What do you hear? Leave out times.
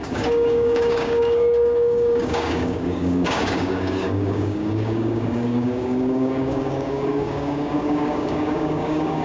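Historic tram heard from inside the car.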